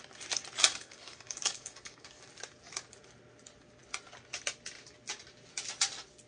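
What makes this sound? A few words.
snack wrapper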